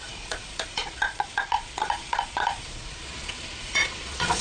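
Wooden spoon knocking and scraping chopped onion out of a glass bowl into an enamelled cast-iron pot: a quick run of clinks and knocks for the first two and a half seconds, then a single knock about four seconds in. A faint sizzle of the onions in hot olive oil follows near the end.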